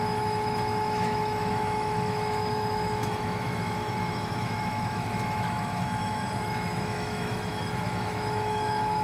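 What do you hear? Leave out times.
PVC sheet extrusion line running.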